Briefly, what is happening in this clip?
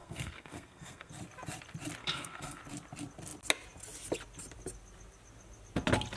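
Green papaya being prepared by hand.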